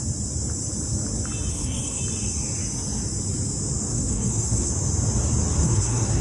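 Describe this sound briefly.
Steady high-pitched chirring of insects over a low, even rumble.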